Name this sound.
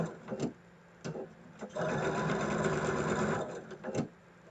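sewing machine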